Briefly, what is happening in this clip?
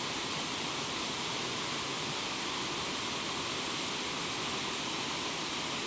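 Waterfall pouring down a rock face: a steady, unbroken rush of falling water.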